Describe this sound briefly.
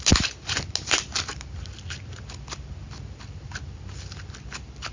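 Glossy slime being squeezed and stretched by hand: faint, scattered squishes and small clicks.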